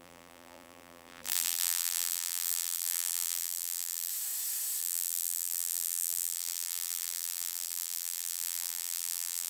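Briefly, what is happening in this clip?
Plasma cutter cutting through the steel flighting of a mixer auger. A steady machine hum.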